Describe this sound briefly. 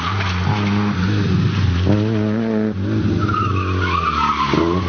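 Fiat Cinquecento rally car driven hard, its engine revving up and dropping back several times through gear changes and corners. Its tyres squeal as it slides through the turns.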